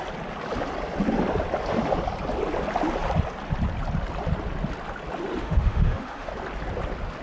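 Shallow seawater sloshing and lapping around a person wading ankle-deep, with a couple of brief low thumps about five and a half seconds in.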